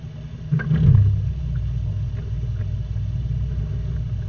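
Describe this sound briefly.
Bass boat outboard motor idling with a low rumble.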